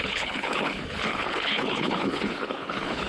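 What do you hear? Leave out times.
Mountain bike rolling fast down a snowy, rooty forest trail: a steady rumble of tyres over snow, ice and roots, with frequent knocks and rattles from the bike and wind on the microphone.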